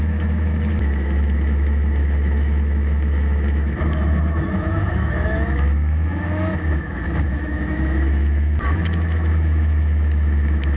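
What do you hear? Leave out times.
Motorcycle engine running while riding, recorded from the bike itself, under a steady low rumble.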